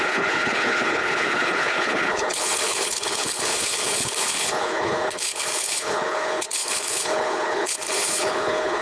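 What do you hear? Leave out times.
Stick (SMAW) welding arc crackling and sizzling on 1.5 mm thin sheet steel. A steady hum comes first.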